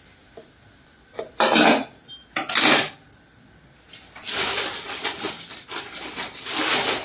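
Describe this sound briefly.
Stainless steel kitchen utensils and bowls clinking and knocking on a counter and stovetop: scattered sharp clinks with quiet gaps between them.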